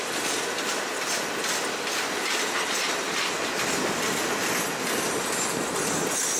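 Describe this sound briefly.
Freight train cars (autoracks and covered grain hoppers) rolling past steadily, their steel wheels clicking over rail joints.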